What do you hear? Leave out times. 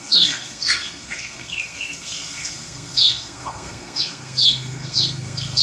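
Small birds chirping.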